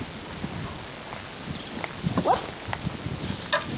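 Small clicks and knocks of a dog's draft harness and cart fittings being handled, with one sharp click near the end.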